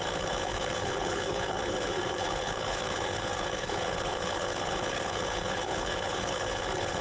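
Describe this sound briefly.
Steady machine hum with several held tones and a light hiss from the running Lenovo ThinkPad X61 laptop.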